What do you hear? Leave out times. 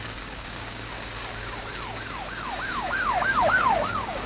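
Street traffic.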